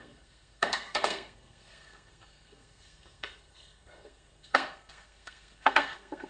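Wooden blocks and a quick-release bar clamp set down and shifted on a table saw's metal table: several separate knocks and clatters, the loudest about a second in, just before five seconds, and around six seconds.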